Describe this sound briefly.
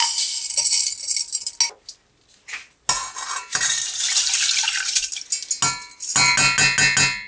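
A run of kitchen handling sounds. Dry rice grains pour into a glass measuring jug.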